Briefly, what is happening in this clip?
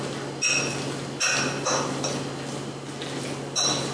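A metal utensil clinking against a ceramic bowl while stirring chunky avocado with onion, garlic and cilantro: about seven irregular, sharp clinks with a short bright ring.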